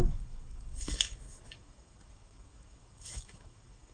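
Two short, soft rustles, about a second in and again after three seconds, from a plastic piping bag squeezed in the hand as buttercream petals are piped onto a cupcake. Otherwise near silence.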